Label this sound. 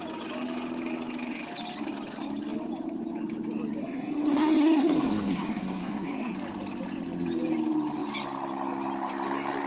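vehicle engine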